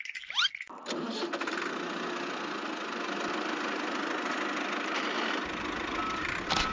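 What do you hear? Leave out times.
A toy tractor's engine being started.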